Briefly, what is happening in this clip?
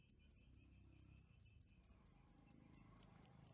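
A cricket chirping loudly and steadily.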